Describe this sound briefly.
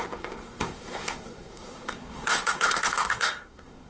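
Hard plastic toy kitchen pieces being handled: scattered clicks, taps and rattles, short scraping bursts and a few sharper knocks.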